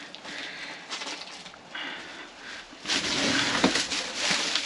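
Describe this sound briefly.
Clear plastic trash bags crinkling and rustling as they are grabbed, pulled and shifted by hand, in long bursts with short pauses between.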